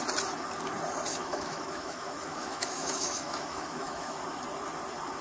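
Steady low background noise at a roadside at night, picked up by a police body camera, with a few faint clicks.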